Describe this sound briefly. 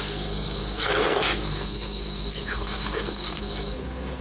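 Chopsticks tossing sauce-coated seaweed noodles in a ceramic bowl: a handful of short, wet, squishing strokes with a sharp click of a chopstick against the bowl, over a steady hiss. In the later part, only a few faint ticks.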